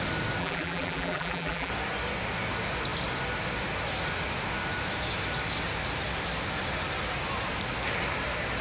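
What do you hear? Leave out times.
Steady city street din of traffic and a crowd at a busy intersection, heard from a window above.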